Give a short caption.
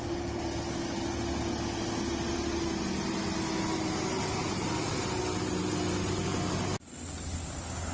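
Diesel cargo trucks running close by on a gravel road, engine drone with steady low tones.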